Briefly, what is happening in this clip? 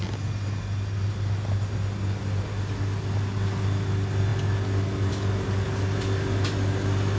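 Steady low machine hum at one fixed pitch, with a few faint clicks and knocks from handling.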